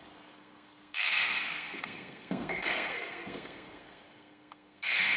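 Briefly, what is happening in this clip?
Foil blades clashing in beats.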